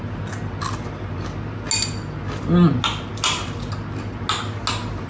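Metal spoon clinking and scraping against a white ceramic bowl, about half a dozen sharp clinks starting about one and a half seconds in, some ringing briefly.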